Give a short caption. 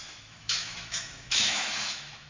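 A cordless drill/driver running in short bursts, about eight in a row, as bolts are backed out of the steel frame of a motorcycle shipping crate.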